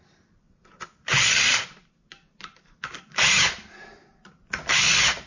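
Power drill/driver with an Allen bit spinning in three short bursts about a second and a half apart, each about half a second long, with faint clicks between. It is running the clutch lockout's Allen bolts down a little at a time so they go in evenly against the clutch springs without cross-threading.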